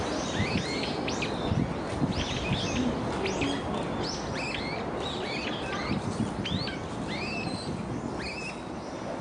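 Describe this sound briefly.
Small songbirds chirping and calling over and over, many quick whistled notes, over a steady rush of water.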